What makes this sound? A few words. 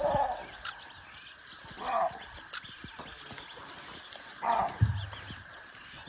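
wild dog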